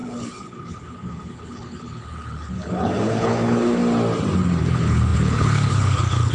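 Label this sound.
road traffic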